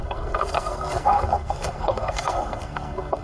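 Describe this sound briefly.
Climbing noise as a player in gear hauls himself up a tree.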